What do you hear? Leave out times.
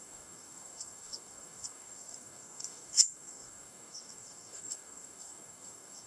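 Small clicks and ticks from a bat-shaped, two-blade semiautomatic folding knife being handled.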